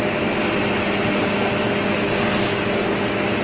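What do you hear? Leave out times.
Plastic injection moulding machine running a bottle-crate moulding cycle.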